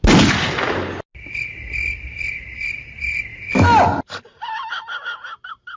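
A loud rushing burst, then crickets chirping steadily at a high pitch, pulsing about twice a second. The chirping is cut off near the end by a short burst with a falling whistle, followed by faint high wavering sounds.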